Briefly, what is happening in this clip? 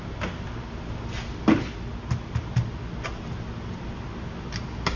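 Scattered clanks and clicks of a microwave oven's sheet-metal casing and parts being handled and pulled apart.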